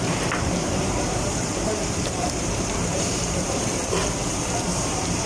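Restaurant room noise: a steady hum of ventilation and faint background chatter, with two light clinks of a spoon against a ceramic bowl, about half a second in and again about four seconds in.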